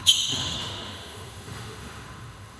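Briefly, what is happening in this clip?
A basketball bouncing on a hardwood gym floor.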